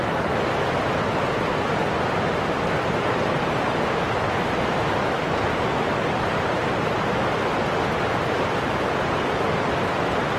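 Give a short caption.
River water rushing over a low weir: a steady, even rush of white water with no breaks or changes.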